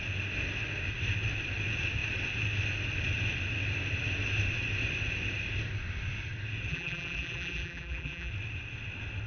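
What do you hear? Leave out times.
Wind rushing over a motorcycle-mounted camera's microphone with the Honda CBR125's single-cylinder engine running underneath as the bike rides along.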